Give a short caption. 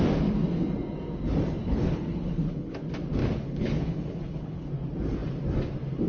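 Hong Kong double-decker electric tram running along its street rails, heard from on board: a steady low rumble from the wheels and motor, with repeated clunks as the wheels cross the track.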